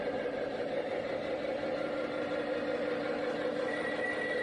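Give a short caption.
O gauge three-rail model train running steadily along the track, its wheels and motor making a continuous rolling rumble.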